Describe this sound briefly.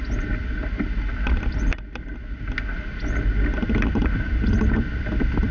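Inside a moving car on a wet road: steady engine and tyre rumble.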